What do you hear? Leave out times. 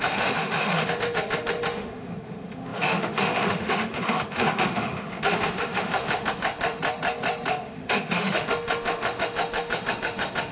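JCB excavator's hydraulic rock breaker hammering its chisel into rock.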